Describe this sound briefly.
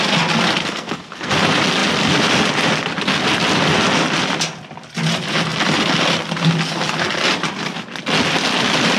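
Sweet-mix grain feed pouring from plastic feed bags into a wheelbarrow, with the bags rustling. It is a steady, rain-like rush broken by a few short pauses.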